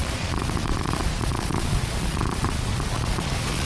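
A 17-year-old tabby cat purring faintly while being stroked, the purr coming in short rapid-pulsed groups that swell and fade with each breath.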